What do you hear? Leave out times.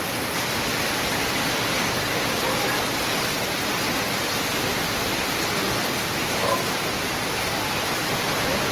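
Heavy rain falling steadily on corrugated metal roofing, with water pouring off the roof edge onto the ground: a dense, even downpour.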